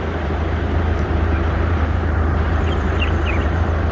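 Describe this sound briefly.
Steady low engine rumble, with a few short bird chirps and three brief high rapid trills above it.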